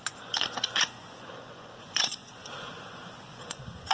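Small sharp clicks and taps, about seven of them at uneven intervals, as the metal parts of a Surefire flashlight are handled: its body, head and LED drop-in module knocking together in the hands.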